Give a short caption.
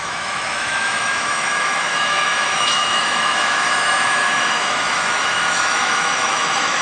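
Heat gun blowing hot air over wet epoxy paint.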